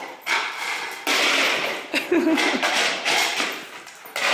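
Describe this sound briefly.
A German Shorthaired Pointer playing with a lid on a hard garage floor: irregular bursts of scraping and clattering as the lid skids along and the dog's paws and claws scramble after it, with a few barks.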